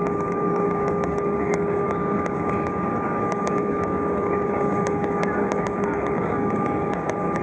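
Airbus A320 cabin noise as the airliner rolls along the runway after landing: a steady engine hum with several held whining tones over the rumble of the ground roll, with scattered light rattling clicks.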